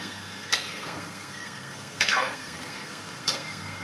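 A metal cooking spoon stirring chicken pieces in masala inside a steel kadai, clanking against the pan three times, about a second apart; the middle clank is the loudest.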